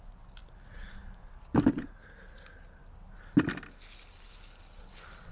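Potatoes being picked by hand out of freshly forked soil: soft rustling of earth and dry haulm, with two dull thuds about two seconds apart.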